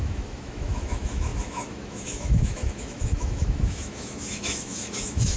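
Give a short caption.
Stiff hand brush scrubbing the rusty sheet-metal cowl of a car body, in irregular rasping strokes with occasional dull knocks.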